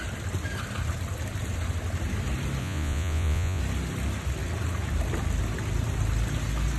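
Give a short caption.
Steady rushing and splashing of pond water over a low, uneven rumble.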